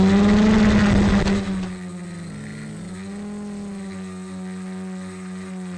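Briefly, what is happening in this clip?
Multirotor's electric motors and propellers humming at a steady pitch that wavers gently up and down as the throttle changes, over a rushing noise.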